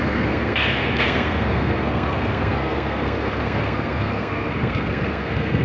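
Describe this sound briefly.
Bus engines running in a bus yard, a steady drone.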